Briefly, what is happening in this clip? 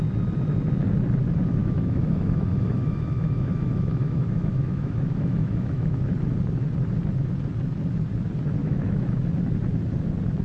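Underwater atomic bomb blast.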